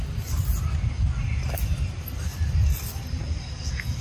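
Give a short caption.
Outdoor forest ambience: a steady low rumble with a few short bird chirps scattered through, and sharp clicks and knocks.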